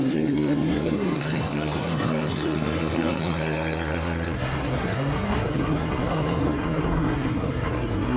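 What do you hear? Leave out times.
Enduro race motorcycle engine running hard, recorded from on the bike, its pitch rising and falling again and again with the throttle, over a steady rush of wind and noise.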